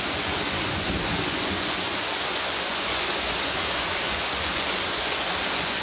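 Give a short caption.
Steady rain falling on broad plant leaves: an even, unbroken hiss.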